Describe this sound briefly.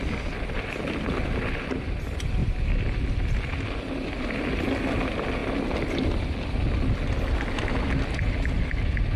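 Mountain bike rolling downhill on a gravel forest track: tyres crunching and crackling over loose stones, the bike rattling over bumps, and wind buffeting the action camera's microphone.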